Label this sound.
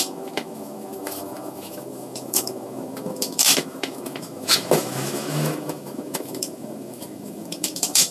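scissors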